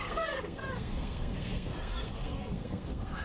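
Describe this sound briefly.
Surf breaking and washing around people wading in the sea, a steady low rumble of waves and wind on the microphone.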